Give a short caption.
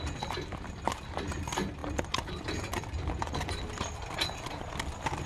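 Horse-drawn carriage: a horse's hooves clip-clopping in a quick, uneven patter of knocks, over a steady low rumble.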